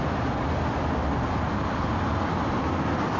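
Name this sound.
traffic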